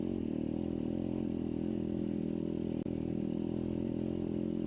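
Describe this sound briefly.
Pit bike's single-cylinder four-stroke engine running under steady, moderate throttle while being ridden over a dirt track; the engine is being run in and is ridden gently.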